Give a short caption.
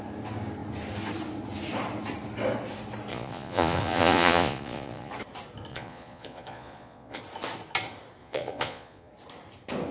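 Irregular metal clinks, taps and scrapes of hand tools and parts on a small single-cylinder engine's output shaft and clutch drum and a gearbox casing.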